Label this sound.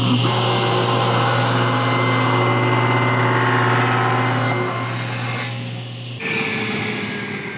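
table saw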